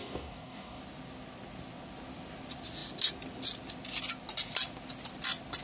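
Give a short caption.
Thin aluminium sheet cut from a beer can being handled and bent by hand on a wooden desk: scattered sharp crinkles, clicks and light taps in several clusters, with quieter gaps between.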